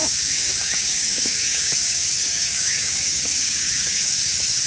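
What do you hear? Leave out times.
A steady, high-pitched chorus of insects shrilling without a break, with faint short chirps scattered over it.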